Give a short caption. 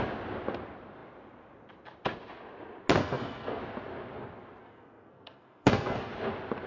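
Aerial firework shells bursting in quick succession.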